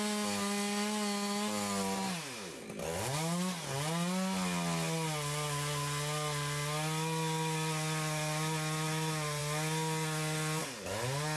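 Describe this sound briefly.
Petrol chainsaw cutting into the trunk of a horse chestnut tree at full throttle, a loud steady engine note.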